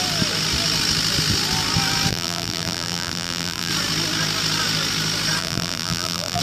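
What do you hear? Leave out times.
Outdoor ambience at a sports ground: faint, distant chatter of players over a steady low hum.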